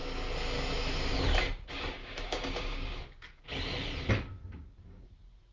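Cordless drill boring pilot holes for self-tapping screws into the trailer wall's subframe. One long run of about two seconds slows to a stop, then comes a series of short bursts, with a last burst about three and a half seconds in.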